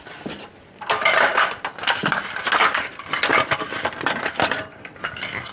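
Slatted roll-up tabletop of a folding camping table clattering as it is pulled out of its bag and handled, the slats knocking against each other in quick, dense clicks. It starts about a second in and dies away about five seconds in.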